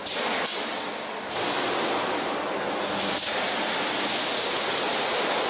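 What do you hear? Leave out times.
Transformer radiator panel roll-forming line running.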